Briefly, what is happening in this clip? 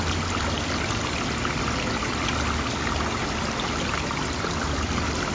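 Shallow stream water running steadily and trickling down mossy rock ledges into a small pool.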